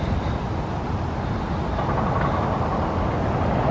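Steady rumble of road traffic, swelling a little in the second half as a vehicle draws nearer.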